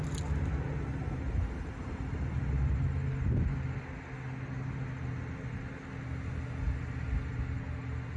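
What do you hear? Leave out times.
Steady low rumble of a running motor.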